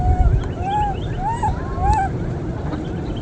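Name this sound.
monkey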